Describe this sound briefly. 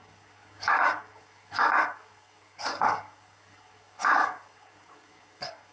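Kitchen knife cutting fresh tomatoes on a wooden cutting board.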